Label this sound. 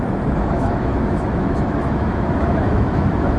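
street ambience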